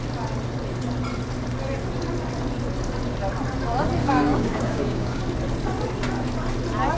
Eugenio Garza Sada, Cumbres del Campestre, León, Gto., Mexico - En la terraza de la cafetería PanPhila.
On the terrace of PanPhila coffee shop.
I made this recording on july 28th, 2022, at 7:16 p.m.
I used a Tascam DR-05X with its built-in microphones and a Tascam WS-11 windshield.
Original Recording:
Type: Stereo
Esta grabación la hice el 28 de julio 2022 a las 19:16 horas.
Guanajuato, México